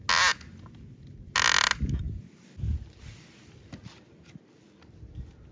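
Two short, loud, harsh rasping noises about a second apart, followed by a few dull knocks of wood being handled.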